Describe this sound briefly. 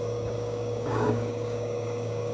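Steady electrical hum with a few light taps and soft rubbing sounds scattered through it, the kind made by handling something close to the microphone.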